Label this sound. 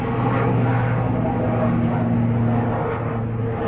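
engine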